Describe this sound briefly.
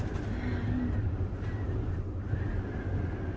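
Steady low rumble and hum of a ski lift running, heard from inside its glass-enclosed car.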